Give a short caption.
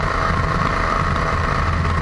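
Backpack paramotor's two-stroke engine and propeller running steadily in flight.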